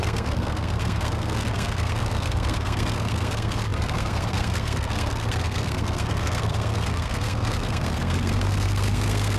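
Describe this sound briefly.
Aeronca Chief's light-aircraft piston engine and propeller running with the plane rolling on the ground, a steady low engine tone under a rushing noise.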